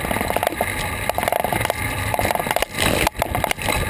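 Road and wind noise from an action camera mounted on a moving bicycle, with a low rumble and irregular clicks and knocks as the bike rolls over the pavement.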